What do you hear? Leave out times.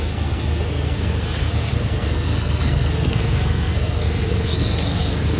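A steady low rumble with a hum in it runs throughout, the loudest thing heard.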